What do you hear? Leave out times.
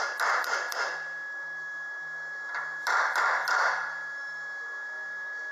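Steel box end cap being tapped into a classic Mini's sheet-steel inner wing with a body hammer to seat it flush.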